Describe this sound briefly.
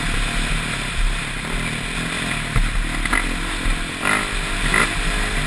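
Dirt bike engine heard from the rider's helmet, revving up and dropping off in rapid surges under hard riding.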